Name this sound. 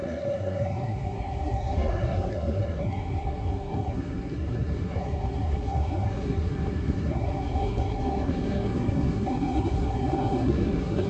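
level crossing alarm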